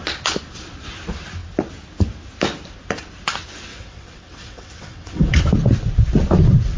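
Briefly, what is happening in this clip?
A house cat playing with a feather wand toy on a rug and hardwood floor: scattered light taps and clicks.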